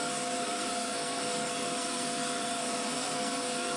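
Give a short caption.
Steady hiss from an old camcorder videotape, with a few faint steady electrical whines.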